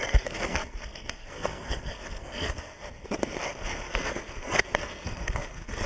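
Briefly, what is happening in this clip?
Handling noise from a covered action camera: irregular rubbing, scraping and knocking against the housing and microphone, with many small clicks.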